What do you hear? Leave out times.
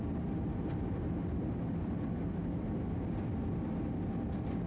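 Cabin noise inside an Airbus A319 on approach: the steady hum of its jet engines and rushing airflow, a dense low drone with a faint steady whine over it.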